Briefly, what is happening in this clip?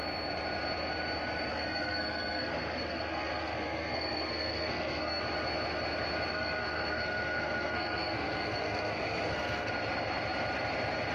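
EFVM DDM45 diesel-electric locomotive running as it rolls slowly past at close range, its engine throb growing a little louder.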